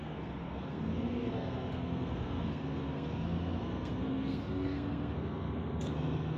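Bus diesel engine heard from inside the passenger saloon, getting louder about half a second in as the bus pulls away and accelerates. The engine note rises, drops back about two and a half seconds in as the gearbox shifts up, then climbs again.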